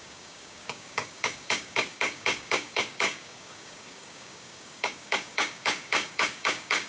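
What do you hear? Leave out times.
Hammer blows on split-bamboo roofing as it is fixed to the hut's pole frame: a short run of about eight strikes, a pause.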